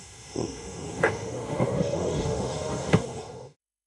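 Golf cart setting off along a paved path: a low rumble with a couple of sharp clunks and a faint steady whine. The sound cuts off suddenly just before the end.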